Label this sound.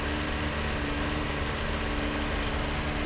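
tractor engine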